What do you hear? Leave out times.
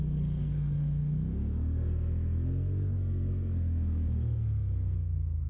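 ATV engine running under way on a muddy trail.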